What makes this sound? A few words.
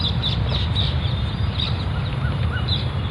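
birds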